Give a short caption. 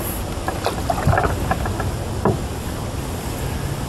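Canoe paddling: a wooden paddle dipping into calm river water, giving a few short splashes and small knocks scattered through, over a low steady rumble.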